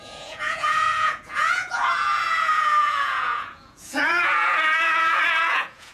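A man's voice yelling at the top of his lungs in two long, drawn-out shouts. The first runs about three seconds with its pitch sinking slowly. The second starts about four seconds in and runs about two seconds.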